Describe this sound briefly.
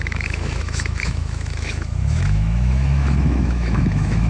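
UAZ Patriot SUV engine running low.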